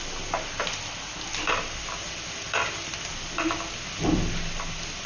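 Spatula stirring and scraping browned onions and roasted gram flour in oil in a nonstick kadai, over a steady sizzle of frying. Sharp taps and scrapes of the spatula on the pan come irregularly, about once a second, with a duller knock about four seconds in.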